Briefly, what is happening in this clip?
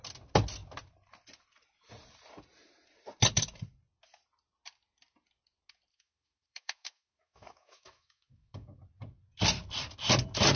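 Scattered clicks, taps and knocks of tools and parts being handled at a car's steering wheel hub, with a few short rattling bursts.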